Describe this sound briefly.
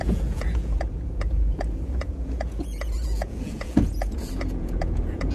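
Car engine and road noise inside the cabin.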